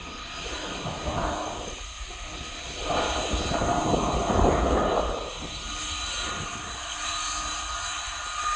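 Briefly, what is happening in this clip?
Jet engines of an Asiana Airlines Airbus A330-300 taxiing, with a steady high whine.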